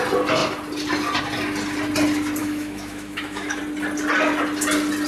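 Drum wood chipper running with a steady hum, with irregular clattering knocks over it, the loudest about four seconds in.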